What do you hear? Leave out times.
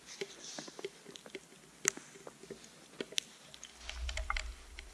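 Footsteps in fresh snow at a steady walking pace, with a few sharp snaps.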